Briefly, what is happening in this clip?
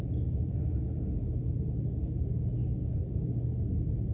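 A steady low hum, with nothing high-pitched in it and no change in level.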